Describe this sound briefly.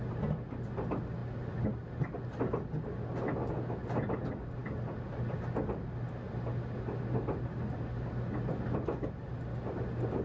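Running noise inside the cabin of a JR Kyushu 783 series limited express electric train at speed: a steady low hum and rumble of wheels and running gear, with frequent clacks as the wheels pass over rail joints.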